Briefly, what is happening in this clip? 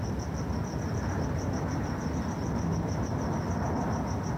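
Crickets chirping in a steady, fast-pulsing trill, over low background noise.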